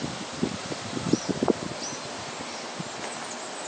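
Steady outdoor background noise with a few short, faint, high bird chirps, mostly in the second half. There are soft knocks in the first half.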